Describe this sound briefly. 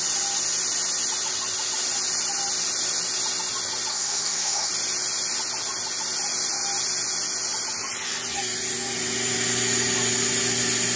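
CNC6040Z desktop CNC router spindle running steadily at high speed while it drills small holes in copper-clad CEM-1 circuit board.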